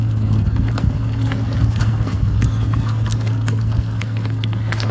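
Boat engine running at a steady pitch, with water trickling and scattered small ticks and splashes over it.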